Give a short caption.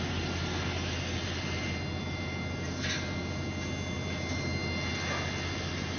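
Zerma PU500 plastics pulverising system running.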